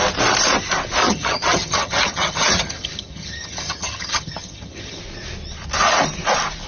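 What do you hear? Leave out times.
A knife sawing back and forth through a banana plant's soft, layered stem.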